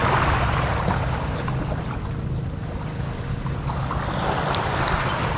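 Surf washing on a beach, rising and falling in two swells, with wind rumbling on the microphone. Light crackles near the end come from rope and netting being pulled and cut with a knife.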